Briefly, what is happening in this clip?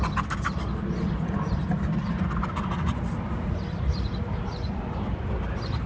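A dog panting steadily with its mouth open, over a steady low rumble.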